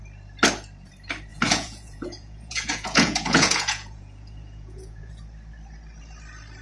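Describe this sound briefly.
Mini excavator working: a diesel engine hums steadily under a string of sharp knocks, clanks and wet thuds from the bucket scooping manure and dropping it into a steel trailer.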